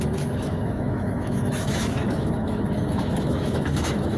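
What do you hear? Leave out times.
The MAN D0836 six-cylinder diesel engine and ZF automatic gearbox of a LiAZ 6213.21 articulated city bus, heard from inside the passenger cabin as the bus drives in traffic, its note rising and falling with speed. A few sharp knocks and rattles from the cabin stand out.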